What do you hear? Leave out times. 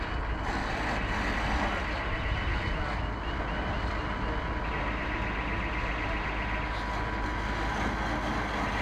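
A fire engine's engine and pump running with a steady low rumble.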